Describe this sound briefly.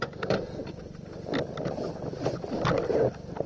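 Scattered knocks and scuffs over a faint low hum.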